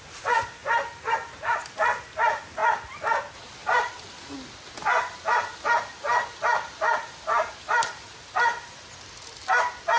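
A dog barking over and over in quick runs of short barks, about three a second, with a couple of brief pauses.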